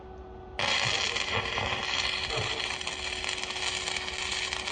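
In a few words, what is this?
welding arc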